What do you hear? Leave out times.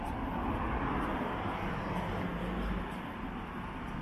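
City street traffic.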